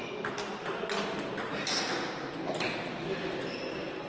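Table tennis ball clicking off the paddles and table in a short rally, a few sharp hits about a second apart, the loudest near the middle, ringing in a large hall.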